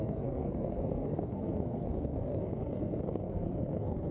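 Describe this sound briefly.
Wind buffeting the microphone of a camera moving along an open road: a loud, steady rumble with no engine note in it.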